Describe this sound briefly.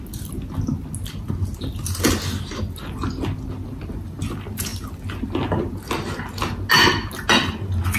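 Close-up chewing and mouth smacks of people eating chicken and rice: soft wet clicks scattered through.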